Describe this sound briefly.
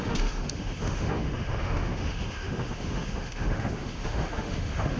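Wind rushing over the microphone of a moving mountain bike, over the rumble of knobby tyres rolling on a dirt trail strewn with dry leaves. Frequent short knocks and rattles come from the bike jolting over bumps.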